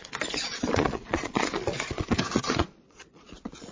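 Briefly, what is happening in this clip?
Clear plastic shrink-wrap sleeves around firework canister shells being crinkled and torn open by hand, full of crackles and pops. It comes in bursts.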